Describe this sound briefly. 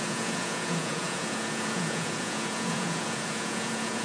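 Steady electrical hum with a broad hiss from a band saw blade butt welder passing current through the blade joint to heat it red for annealing; the low buzz swells briefly at intervals.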